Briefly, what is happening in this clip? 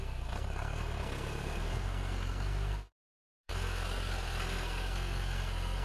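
Jeep engine running under load, heard from inside the jeep as it crawls over wet rock.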